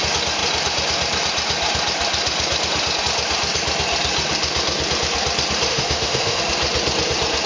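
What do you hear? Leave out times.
10 hp Briggs & Stratton single-cylinder engine on a Simplicity 7010 garden tractor, started with the key.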